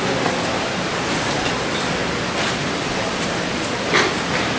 Pl. des Vosges, Paris, France - AMB PARIS EVENING PLACE DES VOSGES UNDER PORCH MS SCHOEPS MATRICED
This is a recording under a porch which surrounded the famous 'Place des Vosges' located in the 3th district in Paris. I used Schoeps MS microphones (CMC5 - MK4 - MK8) and a Sound Devices Mixpre6.
France métropolitaine, France, 22 February 2022, ~19:00